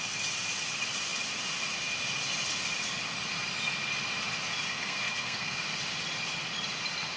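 Steady high-pitched forest ambience: an even hiss with a thin held tone running through it, unchanged throughout.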